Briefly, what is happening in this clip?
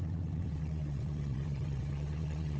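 Ford Coyote 5.0 V8, swapped into an F-150, idling steadily just after its first start. The ignition key is not shutting it off, so the fuel pump's power has to be cut to stop it.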